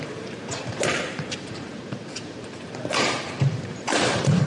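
Badminton rackets striking a shuttlecock: two sharp cracks about a second apart, the second the louder, with low thuds of players' feet on the court between them and a fainter tap about a second in.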